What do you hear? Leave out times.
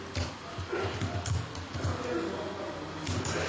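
Typing on a computer keyboard: irregular, soft key clicks, a few strokes louder than the rest.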